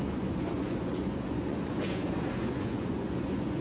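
Steady low room noise of a lecture hall with no speech, a low even rumble. There is one faint brief sound about two seconds in.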